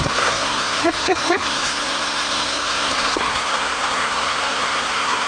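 Steady rain hissing on a bag wrapped around the camera, with a knock at the very start and three short pitched blips about a second in.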